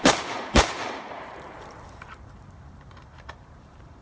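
Glock 19 Gen 4 9mm pistol firing three shots about half a second apart, each report echoing and fading over the next second or so, followed by a few faint clicks.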